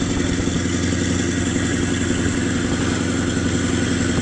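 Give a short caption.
Scania V8 truck engine running at a steady cruise through a loud open-pipe exhaust, a deep even drone with no change in pitch, heard from a car driving alongside.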